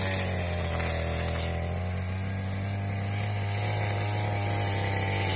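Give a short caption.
Backpack brush cutter engine running steadily while it cuts through vines and undergrowth. Its pitch wavers up and down as the cutting head meets and clears the growth.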